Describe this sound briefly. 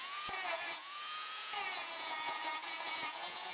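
MIG welder crackling as it welds steel strips into a sheet-metal fender.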